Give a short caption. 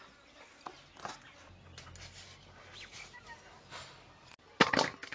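Chickens clucking, with scraping and cutting against a hand-held iron boti blade as potatoes are sliced and fish scaled.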